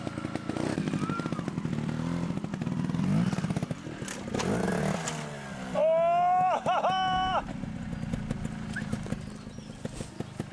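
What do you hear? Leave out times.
Trials motorcycle engine running and blipped over rocky woodland ground, its note rising and falling.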